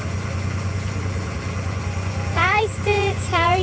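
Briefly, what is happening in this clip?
Engine of the tractor pulling a hayride wagon, running as a steady low drone.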